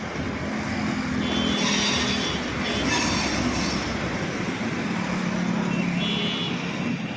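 Steady rumble of a passenger train pulling slowly out of the station, mixed with urban traffic noise. Two brief high-pitched whines are heard, about one and a half seconds in and again near the end.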